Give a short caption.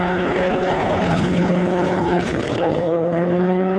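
Hillclimb prototype race car's engine at high revs, climbing in pitch as it accelerates through the gears, dropping sharply at each shift and falling away where it slows for corners.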